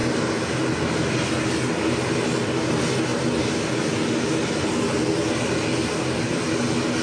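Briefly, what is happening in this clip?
Airplane engines running steadily on the ground: a loud, even drone with several held low tones and a broad rushing hiss.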